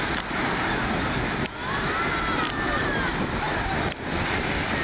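Steady rush of waves breaking on a pebble beach, mixed with wind noise on the microphone. Faint voices call out in the background.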